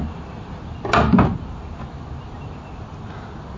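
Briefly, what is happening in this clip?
A few sharp knocks and clunks of a gas bottle storage box being worked into its cut-out in a van's sheet-metal side panel.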